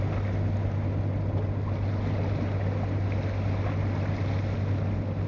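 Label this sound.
ship engine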